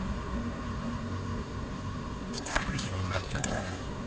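Water splashing briefly, starting about two and a half seconds in and lasting just over a second, over a low steady background rumble.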